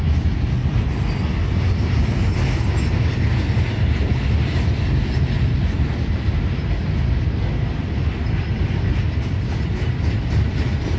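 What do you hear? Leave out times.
Norfolk Southern freight train of gondola cars rolling past. Its steel wheels make a steady, loud rumble on the rail, with repeated clicking as they cross rail joints.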